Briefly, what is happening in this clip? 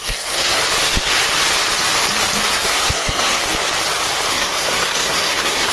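Tadka frying in hot mustard oil in a kadhai.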